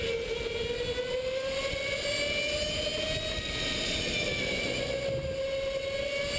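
Electric go-kart motor whining under power. Its pitch sags briefly at the start, then climbs slowly and holds as the kart accelerates, over a steady rushing noise.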